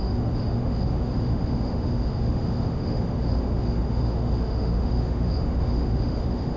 Woodbine Ave, East York, ON, Canada - Crickets, late evening.
Common field crickets, with a brief intervention from a passing aeroplane.